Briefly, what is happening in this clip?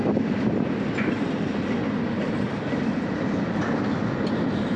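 Cars of a manifest freight train, centerbeam lumber flatcars, rolling past: a steady noise of steel wheels running on the rails.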